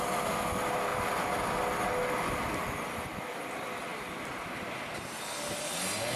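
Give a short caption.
A train running through the station.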